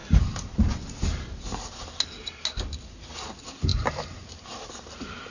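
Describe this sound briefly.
Hex keys working the housing screws of a Robinair two-stage vacuum pump during teardown: irregular metallic clicks, clinks and knocks of tool and parts being handled.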